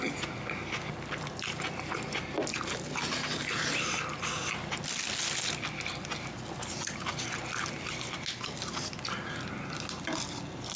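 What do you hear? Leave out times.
Close-miked chewing and biting of food, with many small wet mouth clicks.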